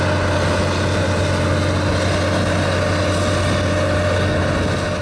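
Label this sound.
tractor engine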